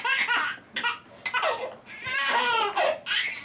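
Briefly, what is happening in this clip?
A toddler laughing in a run of short bursts.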